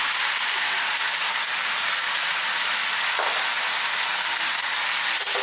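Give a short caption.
Masala macaroni sizzling steadily as it fries in a metal kadai on a gas flame.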